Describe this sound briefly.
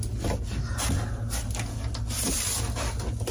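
A large cardboard box being slid and lifted out of a bigger cardboard shipping carton: cardboard scraping and rubbing, with scattered knocks and bumps.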